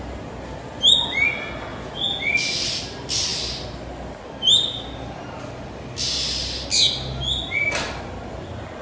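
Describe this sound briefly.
Black drongo calling.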